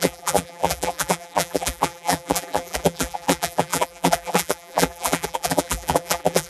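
Horse hooves clip-clopping at a steady walk, a long even run of sharp hoofbeats.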